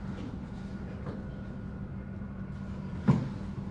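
Thuds and knocks of dancers' bare feet and bodies on a wooden studio floor, with one sharp, loud thump a little over three seconds in, over a steady low hum.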